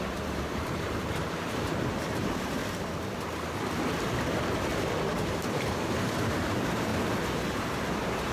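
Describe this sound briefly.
Sea waves washing against rocks at the shoreline, with wind buffeting the microphone.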